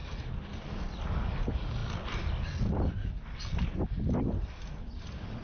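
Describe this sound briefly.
Wind buffeting the microphone and the rumble of a bicycle rolling along paved streets, with irregular knocks and rattles from bumps in the road.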